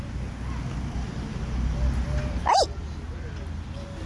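A single short, sharp "ay!" exclamation about two and a half seconds in, its pitch jumping up and dropping back. Under it is a steady low rumble of open-air background noise.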